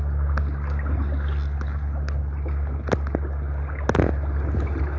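Water rushing and gurgling along the hull of a 23-foot schooner-rigged sharpie under sail, with a few sharp clicks and knocks scattered through, the loudest about three and four seconds in. Muffled by the plastic bag over the microphone.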